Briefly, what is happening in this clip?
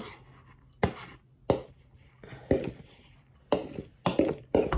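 Irregular knocks, clacks and scrapes as spoonfuls of soaked red lentils are tipped into a glass blender jar.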